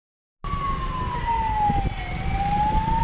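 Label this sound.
siren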